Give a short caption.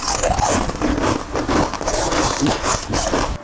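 Close-up crunching of powdery frost-ice being bitten and chewed, with a metal spoon scraping and scooping through it, as a dense continuous crackle.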